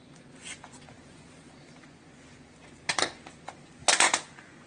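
Strap and buckle of an inline skate being fastened by hand: three short bursts of rapid clicking in the second half, with a few faint ticks before them.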